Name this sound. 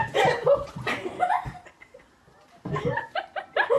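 laughter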